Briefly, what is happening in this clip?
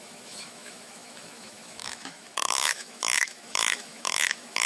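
Fingers run along the teeth of a plastic comb, making short rasping strokes.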